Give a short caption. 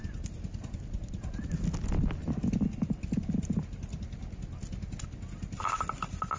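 Close handling noise of hands working snails and a small fishing hook: scattered low thumps.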